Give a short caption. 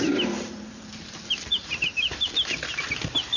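A brood of week-old meat-bird chicks peeping constantly: many short, high, falling peeps overlapping.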